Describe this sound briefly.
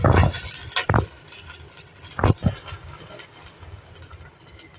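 Steel spoon scraping over a paratha and knocking against a non-stick frying pan while spreading sauce.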